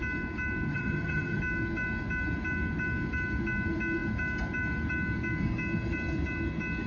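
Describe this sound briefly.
Loaded tank cars of a freight train rolling past at a grade crossing, with a steady rumble and clatter of wheels on the rails. Over it, the crossing's warning bell rings on without a break.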